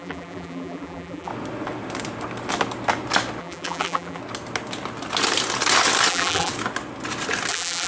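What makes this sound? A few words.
plastic wrapper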